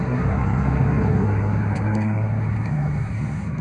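A steady low motor hum that slowly fades toward the end.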